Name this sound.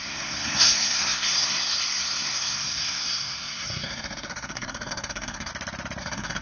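drilling rig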